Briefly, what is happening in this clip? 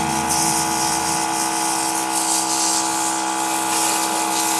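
Small electric water pump whining steadily as it drives water through a garden hose. Over it comes the hiss of water spraying onto a hanging deer carcass, which comes and goes.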